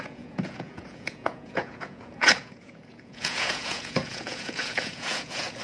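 Cardboard parcel torn open by hand: packing tape and cardboard flaps pulled apart with sharp snaps and one loud tear about two and a half seconds in, then bubble wrap rustling and crinkling as the package is pulled out.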